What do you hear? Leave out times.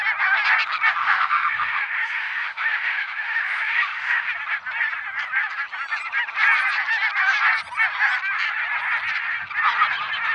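A large flock of barnacle geese calling together.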